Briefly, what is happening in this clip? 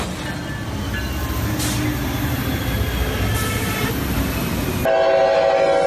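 Norfolk Southern diesel freight locomotive passing a road crossing, with a steady rumble of engine and rails.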